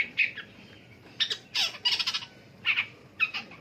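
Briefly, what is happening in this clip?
Long-tailed shrike (pentet) singing.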